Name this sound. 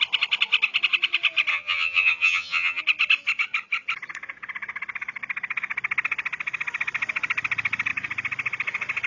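animal chorus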